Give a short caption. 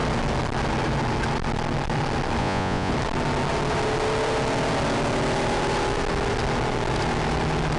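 Acura NSX's mid-mounted V6 engine at speed on track, heard from inside the cabin, its pitch rising and falling as the car accelerates and lifts through corners, over steady road and wind noise.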